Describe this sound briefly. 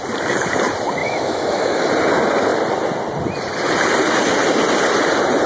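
Small sea waves washing up over the sand and back at the shoreline.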